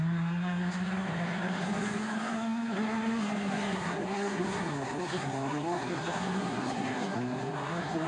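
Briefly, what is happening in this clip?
A pack of four-cylinder dirt track race cars running hard together, their engine notes overlapping and rising and falling in pitch as they accelerate down the straights and lift for the turns.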